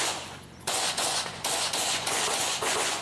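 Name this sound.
handgun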